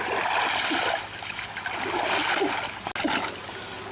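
Stream water splashing and sloshing as a person wades waist-deep through it, with sharper splashes about a second in and, loudest, about two and a half seconds in.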